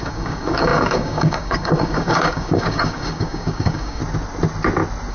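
Scattered small clicks and taps of an opened smartwatch and its rubber strap being handled on a wooden table while its battery wire is unsoldered, the sharpest tap about two seconds in.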